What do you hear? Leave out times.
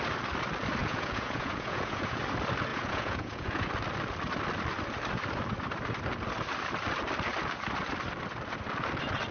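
Steady rushing noise on a moving motorcycle: wind and road noise, with no engine note standing out.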